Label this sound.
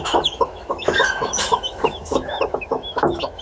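chicken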